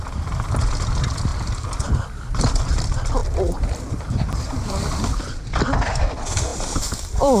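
Mountain bike rolling fast down a dirt forest trail: wind buffeting the camera's microphone over tyre and trail rumble. Brief voice sounds break through, with a loud call from a rider near the end.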